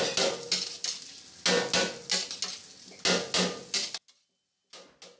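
Metal spatula knocking and scraping against a large steel wok as cooked rice is tossed and pressed, in quick groups of strikes. The sound drops away sharply a little over four seconds in, leaving a couple of faint knocks.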